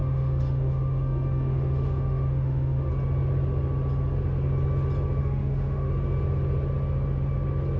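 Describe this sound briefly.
Cummins ISL six-cylinder diesel of a 2007 New Flyer D40LFR transit bus running under way, heard from inside the cabin. It makes a steady low drone, with a thin whine that rises slowly in pitch as the bus gathers speed.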